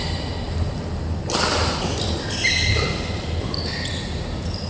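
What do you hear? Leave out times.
Badminton rally.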